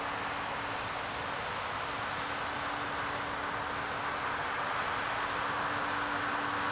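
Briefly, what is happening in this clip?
New Holland CR10.90 combine harvesters running steadily under load while cutting and threshing grain: a continuous machine noise with a steady hum in the first part.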